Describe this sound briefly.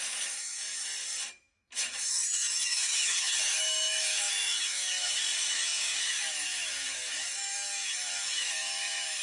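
Handheld power cutting tool running and cutting at a steel exhaust clamp, its pitch wavering under load. It stops and restarts several times, with two short blips in one pause.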